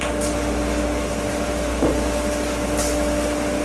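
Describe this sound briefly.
Steady electrical hum with a low rumble underneath: room tone, with a few faint clicks scattered through it.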